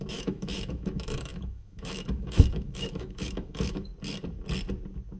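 Hand ratchet wrench clicking in short back-and-forth strokes, about two a second, as it backs out the seat belt's shoulder-strap anchor bolt. There is a short gap about one and a half seconds in and a sharp knock about two and a half seconds in.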